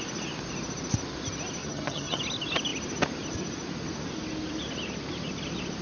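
Rural outdoor ambience: insects trilling in short repeated pulses, with scattered small bird chirps and a few sharp clicks.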